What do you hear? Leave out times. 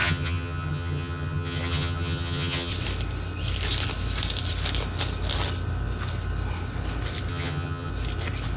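Steady low hum with a faint steady high tone, and scattered small clicks and rustles of gloved hands handling things by the tub.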